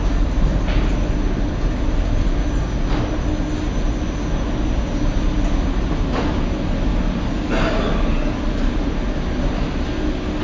essen, gelände zeche zollverein, kohlenwäsche, rolltreppe
Auf der Rolltreppe zu der von Rem Kohlhaas umgestalten ehemaligen Kohlenwäsche auf dem Gelände des Weltkulturerbes Zeche Zollverein.
Projekt - Stadtklang//: Hörorte - topographic field recordings and social ambiences
13 November 2008, ~15:00